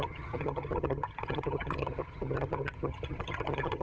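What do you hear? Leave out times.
Seawater sloshing and splashing against a camera bobbing at the surface in choppy waves, a continuous wash.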